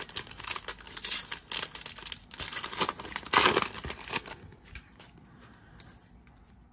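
Foil wrapper of a trading card pack crinkling and tearing as it is ripped open by hand, loudest about three and a half seconds in. After about four and a half seconds it gives way to faint clicks of the cards being handled.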